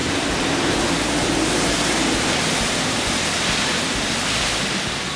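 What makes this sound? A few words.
wind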